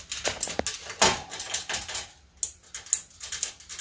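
Relays on a 5 V 8-channel relay board clicking as the starter tree switches its lights in sequence. A scatter of sharp clicks gives way, over the last couple of seconds, to a regular run about half a second apart.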